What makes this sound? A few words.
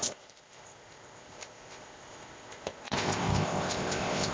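hand tools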